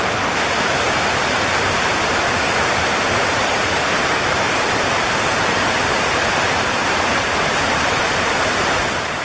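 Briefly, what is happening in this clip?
Shallow stream rushing over stones.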